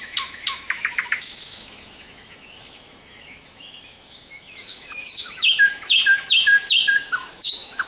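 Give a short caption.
A songbird singing in phrases of quick, high chirps and trills.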